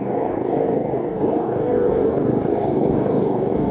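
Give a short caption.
Walk-behind petrol lawn mower with a Briggs & Stratton engine running steadily under load as it cuts grass, with a few faint ticks.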